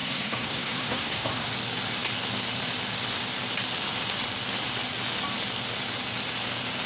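Smash burger patties and onions sizzling steadily on a hot cast iron griddle, with a couple of light clicks of metal tongs and spatula against the griddle about a third and halfway through.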